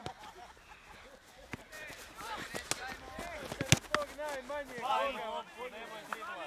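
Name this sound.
shouting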